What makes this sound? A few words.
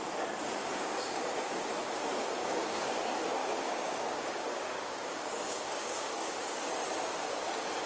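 subway train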